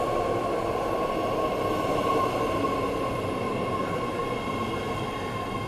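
New BART electric train pulling into the station along the platform: the steady rumble of its cars rolling past, with a steady high whine over it.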